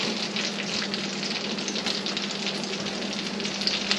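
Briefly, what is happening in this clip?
Garlic frying in butter and olive oil in a cast iron mini wok: a steady sizzle full of small crackles, with a faint low hum beneath.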